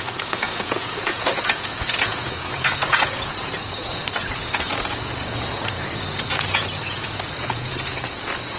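Irregular clicks and rattles from bicycle and kart parts as they roll along a paved road, over a low rumble.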